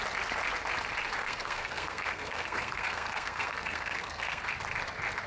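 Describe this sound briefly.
Audience applauding.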